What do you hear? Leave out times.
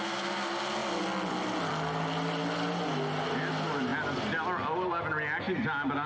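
Two Pro Outlaw 632 drag cars with naturally aspirated big-block V8s rev at the starting line, their pitch climbing.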